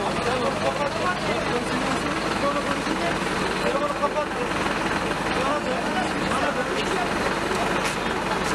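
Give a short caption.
Many voices talking and calling at once, over the steady hum of an idling vehicle engine.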